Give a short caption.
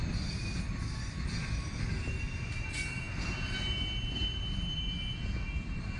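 Double-stack intermodal container train rolling past: a steady, loud rumble of wheels on rail, with high-pitched wheel squeal that comes and goes and a few sharp knocks.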